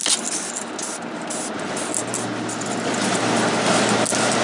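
Aerosol spray paint can hissing steadily as a coat of dark green paint is sprayed onto a rifle, building up about two seconds in, after a few clicks at the start.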